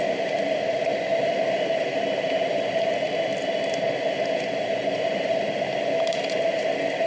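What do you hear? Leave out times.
Steady whirring background noise with a constant hum, even in level throughout.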